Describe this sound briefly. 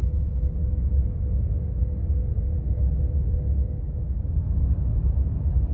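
Cabin noise of a KTX-Cheongryong high-speed train running at speed.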